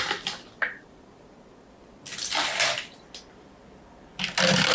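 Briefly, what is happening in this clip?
Water poured from a plastic filter jug onto foil baking trays in several short splashes.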